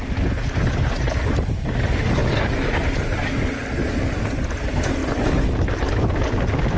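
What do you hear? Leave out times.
Wind rushing over the microphone on a mountain bike running fast down a dirt and rock trail, mixed with the tyres rolling and the bike rattling over the rough ground, with frequent small knocks.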